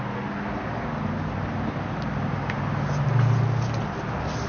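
A steady low engine-like hum, swelling a little about three and a half seconds in, with a few light clicks as an electrical power cord is handled.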